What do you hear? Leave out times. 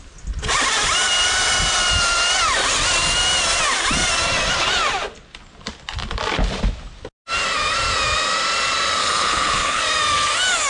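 Battery chainsaw cutting cherry wood in two long runs.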